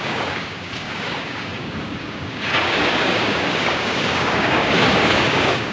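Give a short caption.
Small ocean waves breaking and washing up a sandy beach.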